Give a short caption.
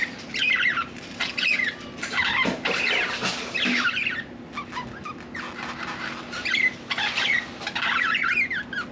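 Budgerigar chattering and warbling: a fast, unbroken run of short chirps, clicks and squeaky notes.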